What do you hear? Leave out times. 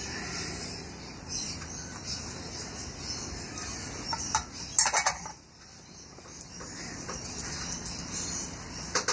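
Birds chirping steadily in the background.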